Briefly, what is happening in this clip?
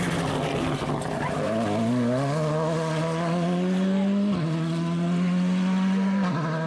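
Rally car engine revving hard through the gears, its pitch climbing and dropping back at each of several upshifts.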